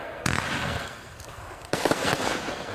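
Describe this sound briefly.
Coloured Leopard 72-shot fan firework battery firing.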